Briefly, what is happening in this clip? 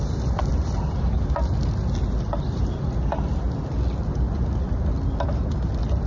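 Small wood fire crackling in a Bushbox XL twig stove: irregular sharp pops over a low steady rush.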